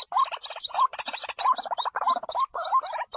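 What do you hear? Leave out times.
White-breasted waterhen chicks calling for the parent.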